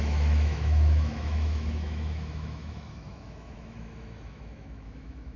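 A car's engine running as it drives by, loudest about half a second in, then fading away over the next few seconds.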